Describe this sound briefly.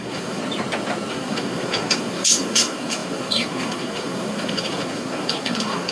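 Budgerigars' sharp clicks and a few short high chirps over a steady low rushing noise with a faint hum, which starts and stops abruptly.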